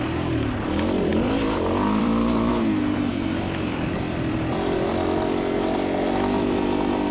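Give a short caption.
2019 Yamaha XT250's air-cooled single-cylinder four-stroke engine under way, its pitch rising and falling again and again as the throttle is opened and closed.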